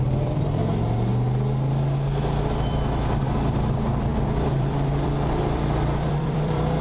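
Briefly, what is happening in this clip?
Single-turbo 302 V8 in a Ford Ranger pickup running under way, heard from inside the cab.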